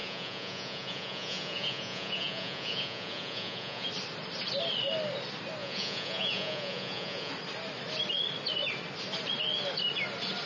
Waterfall&birds ambiance
waterfall in the woods close to a town